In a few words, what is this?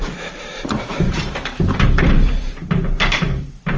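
door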